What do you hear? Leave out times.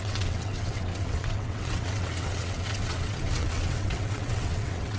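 Coarse volcanic rock poured from a plastic bag, the stones pattering onto a plant pot as a top dressing.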